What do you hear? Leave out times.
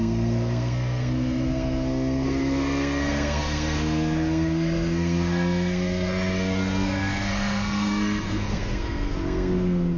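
Race car engine heard on board at full throttle.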